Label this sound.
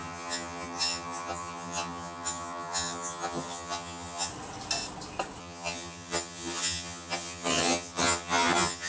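ticking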